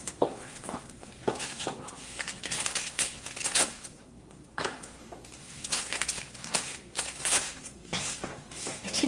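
Wrapping paper and small candy packets crinkling and tearing by hand as a small gift is unwrapped, in quick irregular rustles with a short lull about halfway.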